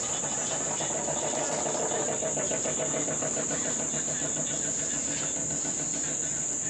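Crickets chirping steadily in the night. A pulsing, engine-like hum swells in about a second in, is loudest around two seconds in, and fades out before halfway.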